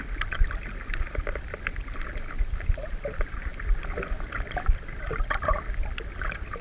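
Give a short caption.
Muffled underwater sound picked up through a GoPro's waterproof housing: a continuous crackle of many small irregular clicks over a low water rumble.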